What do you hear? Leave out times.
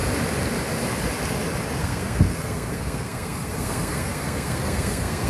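Rough surf whipped up by an approaching typhoon, waves breaking and washing continuously over a rocky shore, with wind buffeting the microphone as a low rumble.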